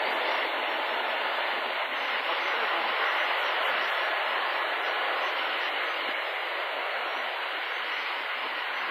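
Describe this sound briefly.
Twin-engine jet airliner's engines spooling up to takeoff power as it rolls down the runway.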